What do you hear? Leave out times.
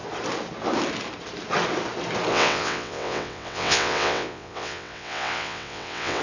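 Rustling and scraping of someone moving about and handling a canvas.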